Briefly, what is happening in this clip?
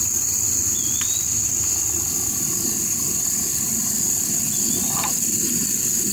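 Steady high-pitched drone of crickets in a grassy field, with a few faint clicks scattered through it.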